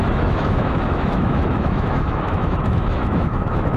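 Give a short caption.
Wind buffeting the bike-mounted microphone together with the bicycle's tyres rolling on pavement: a loud, steady noise.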